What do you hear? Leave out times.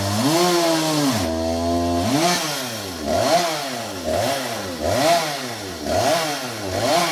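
Chainsaw cutting wood.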